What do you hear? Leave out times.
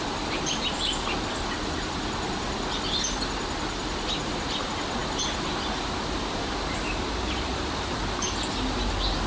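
Wild songbirds calling in a forest canopy.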